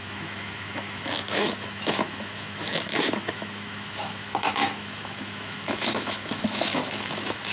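Plastic shrink-wrap on a cardboard product box being slit and torn open: a series of short, sharp scratchy rips and scrapes, starting about a second in and coming on and off.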